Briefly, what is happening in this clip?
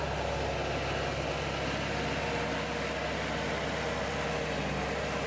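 Bobcat 863 skid steer's four-cylinder turbo diesel engine running steadily, its low pitch shifting slightly a few times.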